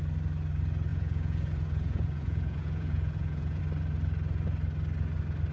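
An engine running steadily close to the microphone, a loud, even low drone.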